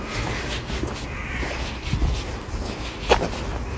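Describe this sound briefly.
Footsteps walking on a tarmac path, an irregular run of scuffs and taps with a few louder knocks.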